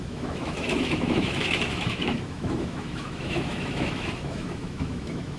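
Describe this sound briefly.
Hotel-room curtains being pulled open along their track: two sliding, rattling pulls.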